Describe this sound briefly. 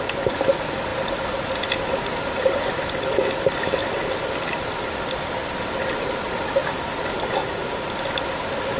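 Underwater ambience.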